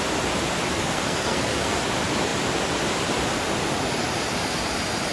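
Whitewater of a mountain river rushing over rocks and through rapids: a steady, loud rush of water.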